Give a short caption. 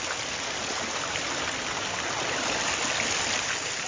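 Water running and splashing steadily from a moss-covered rustic fountain into its round basin.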